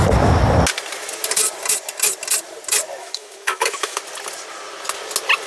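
A steady hiss for about a second, then a run of irregular sharp clicks and light knocks, a dozen or more spread unevenly over the next few seconds.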